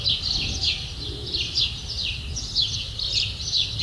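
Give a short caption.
Many small birds chirping at once: a dense, high-pitched chatter of quick chirps that goes on without a break.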